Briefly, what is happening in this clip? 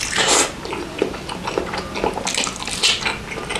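Close-miked mouth sounds of eating bakso.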